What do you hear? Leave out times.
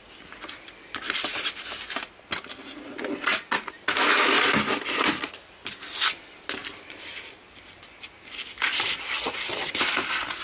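A plastic CD jewel case and its paper booklet being handled.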